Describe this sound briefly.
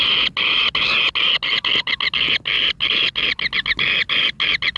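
Kingfisher nestlings in their burrow nest calling.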